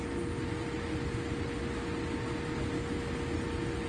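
Steady jet airliner cabin noise while taxiing after landing: the engines at idle and rumble from the wheels and airflow, with a steady low whine running through it.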